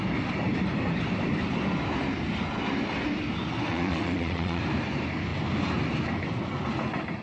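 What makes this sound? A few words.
freight train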